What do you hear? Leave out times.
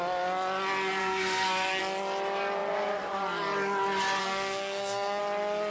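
Formula Renault single-seater race cars running at full throttle. The engine pitch climbs through the gears.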